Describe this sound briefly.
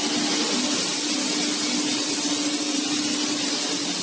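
Tyre buffing machine grinding the worn tread off a giant OTR tyre: a loud, steady rasping noise over a low steady tone.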